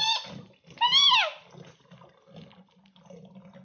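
A young child's high-pitched squeals of excitement: one ending just after the start, a second about a second in that rises and falls. Faint water trickling and gurgling through the tornado tube between two joined plastic bottles runs underneath.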